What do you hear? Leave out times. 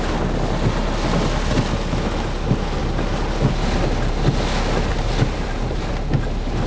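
Heavy tropical-storm rain and gusting wind lashing a moving car, heard from inside the cabin, over a deep rumble of road and engine noise.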